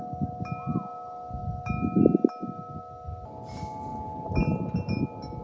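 Metal tube wind chime being struck several times, its tones ringing on and overlapping, over a low, irregular rumble.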